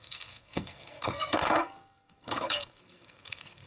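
Garlic being peeled with a kitchen knife: small crackles and clicks of dry garlic skin and blade, with a louder brief noisy burst about one and a half seconds in and another shorter one a second later.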